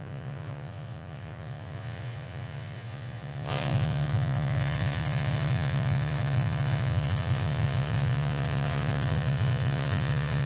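Predator 670cc V-twin engine running steadily at idle, firing on both cylinders without surging, the pulsing seemingly cured by an electric fuel pump with a return line to the tank. It grows suddenly louder about three and a half seconds in, with no change in engine speed.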